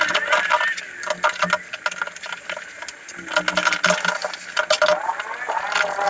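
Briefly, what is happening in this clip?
Small metal and plastic parts clicking, tapping and rattling as a fuel pump sending unit is handled on a workbench, with the metal hose clamps jingling while the discharge hose is taken off and refitted.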